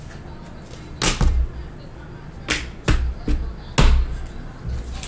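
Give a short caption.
A few sharp taps and knocks of things being handled and set down on a tabletop.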